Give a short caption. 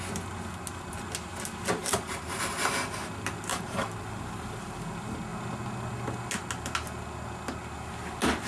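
A new iMac's box being opened by hand: quiet, scattered clicks, taps and scrapes of packaging being handled.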